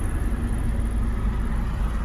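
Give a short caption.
Steady low rumble of a moving car heard from inside its cabin.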